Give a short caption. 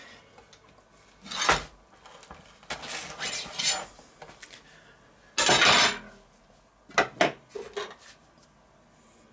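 Metal rotisserie spit and its forks clanking and clinking as the fork screws are undone with pliers and the spit is drawn out of a roast duck, with about six sharp metallic clanks and smaller clicks between them.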